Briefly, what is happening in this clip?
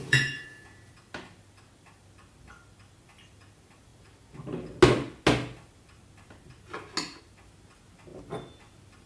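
Scattered light clicks and clinks of china as sugar cubes are taken from a porcelain sugar bowl and dropped into a mug.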